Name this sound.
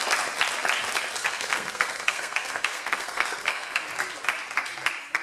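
applause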